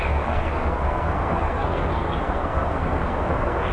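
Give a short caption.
Outdoor ambience: a steady low rumble and hiss with faint, scattered short high chirps.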